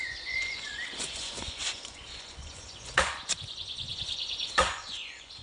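Wooden club striking the top of a pointed wooden stake to drive it into a log round: a few sharp wood-on-wood knocks, the two loudest in the second half.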